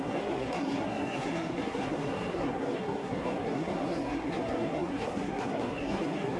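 Vintage R1–R9 subway cars running through a tunnel, heard from inside the rear car: a steady rumble of steel wheels on rail, with a few brief faint squeaks.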